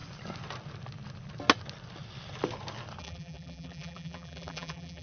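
Wooden spoon scooping pasta out of a steel pot onto a metal plate, with three sharp knocks of the spoon against the metal, the loudest about one and a half seconds in. A steady low hum runs underneath.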